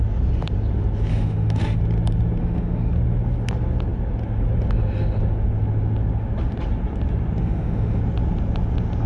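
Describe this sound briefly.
Engine and road noise of a moving vehicle, heard from on board.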